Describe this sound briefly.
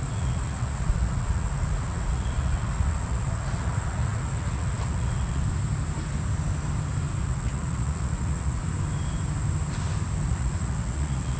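Steady high-pitched insect drone, typical of summer crickets.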